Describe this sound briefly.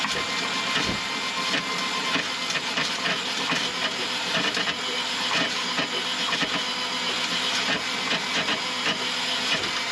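Electric drain-cleaning machine running steadily, its spinning cable knocking rapidly as it works through a grease clog in a kitchen sink drain line.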